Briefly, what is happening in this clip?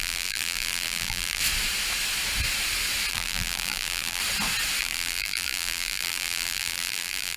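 Gljúfrafoss waterfall pouring close by: a steady rushing hiss of falling water with a low rumble under it and a few low thumps.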